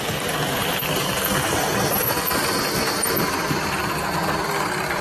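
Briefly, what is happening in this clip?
Märklin H0 VT 95 railbus model running on its track, motor humming with its wheels rattling and clicking over the rail joints and points. It grows louder as it passes.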